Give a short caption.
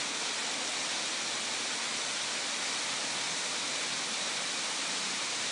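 Many vertical fountain jets splashing down into a shallow pool: a steady rush of falling water.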